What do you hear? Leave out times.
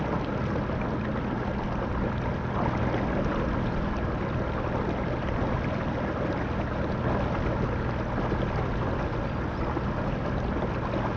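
Motor of a Vibe Yellowfin 100 kayak running with a steady hum, over water rushing along the hull.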